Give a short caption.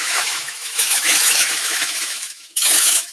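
Tissue paper crinkling and rustling as it is pulled out of a cardboard box.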